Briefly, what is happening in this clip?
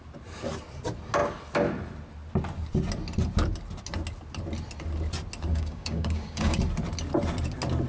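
A bolt, socket and extension being worked by hand through an access hole in a Mercedes W204 C300's trunk floor: irregular metal clicks, scrapes and knocks against the sheet metal as the bolt is fed toward the differential cover.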